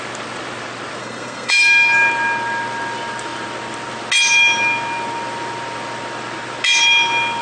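Wrestling ring bell struck three times, about two and a half seconds apart, each stroke ringing on and fading before the next. The strokes are part of a ten-bell salute, the ring tribute to someone who has died.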